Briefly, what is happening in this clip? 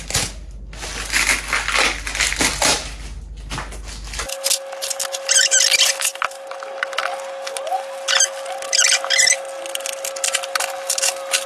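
Parcel wrapping being torn open and crumpled by hand: irregular crackling, rustling and tearing throughout.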